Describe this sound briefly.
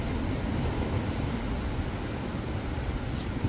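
Small ocean waves breaking and washing up a sandy beach, a steady hiss of surf over a gusty low rumble of wind on the microphone.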